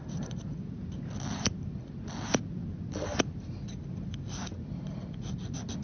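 Glass nail file rasping on a dog's claw in faint, short strokes, filing in one direction along the nail, with the strokes coming quicker near the end.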